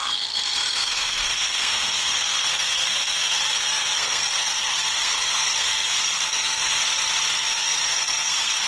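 Random orbital sander running steadily against the edge of a wooden tabletop, with a dust extractor drawing through its hose: an even high whine over a hiss.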